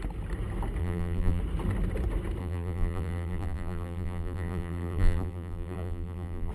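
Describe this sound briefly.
Small motorboat on choppy water in gusty wind: a steady low rumble of wind buffeting and water with a motor running beneath it. A few louder knocks stand out.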